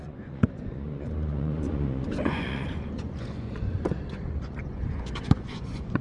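A basketball bouncing and being caught on an outdoor asphalt court: a few sharp knocks, most of them in the second half, with footsteps. Under them a low rumble swells over the first couple of seconds and then eases.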